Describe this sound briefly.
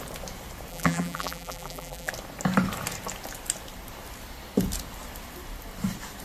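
A wooden spatula stirring a thick ground-beef, potato and tomato stew in a frying pan: soft wet squelching with about five short knocks of the spatula against the pan.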